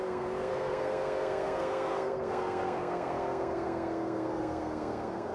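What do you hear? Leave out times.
Dodge Dakota pickup being driven, heard from under the body at the front wheel.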